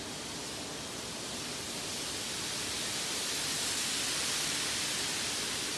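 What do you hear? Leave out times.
Steam locomotive blowing off steam.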